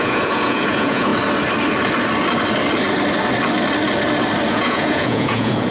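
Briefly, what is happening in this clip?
Vertical bandsaw blade cutting through a thick metal bar, a steady rasping saw noise over the running machine, roughing out a small part to its layout lines.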